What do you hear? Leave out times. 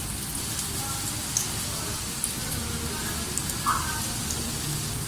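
Breaded aloo chicken cutlets sizzling as they shallow-fry in hot oil, with scattered crackles.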